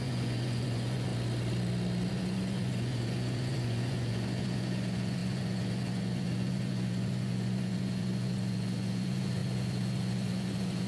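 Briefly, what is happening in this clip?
Light aircraft's engine and propeller droning steadily, heard from inside the cabin on approach to a gravel bar landing.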